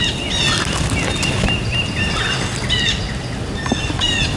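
Songbirds singing in the woods: short, high chirping notes repeated over and over by several birds. A few light clicks sound in the first couple of seconds.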